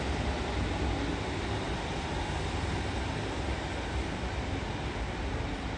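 Class 150 Sprinter diesel multiple unit's underfloor Cummins diesel engines running with a steady low rumble.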